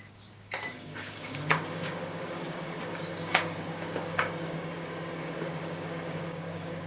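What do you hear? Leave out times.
Microwave oven running with light bulbs inside: a steady electrical hum with a few sharp clicks.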